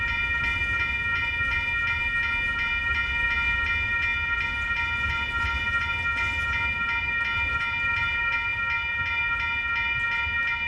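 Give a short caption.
Grade-crossing warning bell ringing steadily and rapidly, over the low rumble of freight cars rolling past on the rails.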